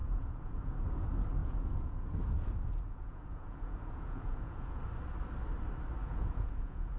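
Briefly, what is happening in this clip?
Steady low road and engine noise of a car driving, heard from inside the cabin, with tyres on asphalt making up most of the sound.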